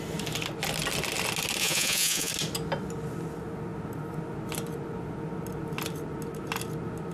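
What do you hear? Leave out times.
Circular sock knitting machine needles being worked with a metal tool.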